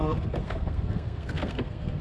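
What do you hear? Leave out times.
Wind buffeting the microphone on open water from a kayak, a steady low rumble.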